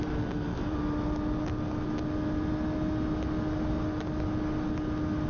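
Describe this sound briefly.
Kawasaki ZX-10R's inline-four engine running steadily while the bike is ridden.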